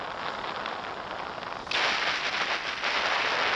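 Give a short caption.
Wind rushing over the microphone of a pole-held camera in paragliding flight.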